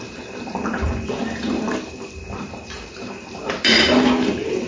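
Chicken curry being ladled from a steel pot into a bowl: soft sloshing and dribbling of the gravy, with one sharp clink of the metal ladle against the pot about four seconds in.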